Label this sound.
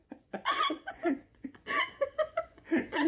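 laughter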